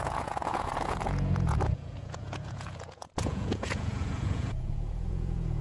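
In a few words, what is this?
pasta crushing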